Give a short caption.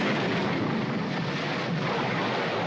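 War-film battle soundtrack: a continuous barrage of artillery shell explosions and gunfire, with tank guns firing.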